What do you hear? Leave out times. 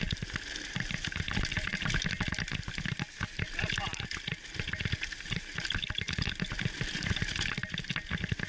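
Santa Cruz V10 downhill mountain bike rattling and clattering at speed over a rough dirt trail: tyres on loose dirt and constant irregular knocks from the bike, with wind on the helmet microphone.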